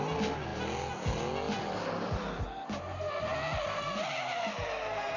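Drift cars sliding sideways through a corner, engines revving up and down at high revs while the tyres squeal and skid.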